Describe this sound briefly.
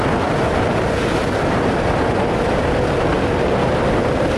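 Yamaha R6 inline-four with an Akrapovič full-system exhaust running at high, steady revs at about 250 km/h inside a road tunnel, mixed with heavy wind rush on the microphone.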